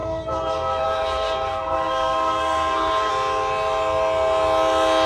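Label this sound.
train horn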